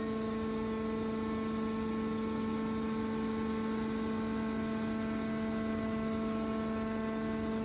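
Hydraulic scrap metal baler running: a steady, even whine-hum from its hydraulic pump and motor as the cylinder swings the press lid shut.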